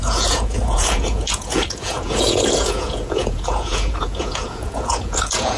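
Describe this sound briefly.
Close-miked eating: chewing and crunching with irregular slurps of noodle soup and clicks of spoons and forks against the bowls.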